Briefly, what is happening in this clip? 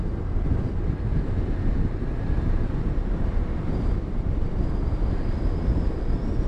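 Steady road and tyre noise of a car driving, heard from inside the car, with a faint high whine that wavers and comes and goes.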